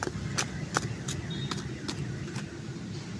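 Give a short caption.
Gravelly soil and small stones being pushed and patted down by hand and with a wooden board, giving a run of sharp, irregular clicks and scrapes. A steady low rumble runs underneath.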